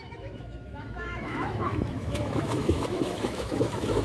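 A child kicking and paddling through a swimming pool, with choppy repeated splashing that starts about two seconds in.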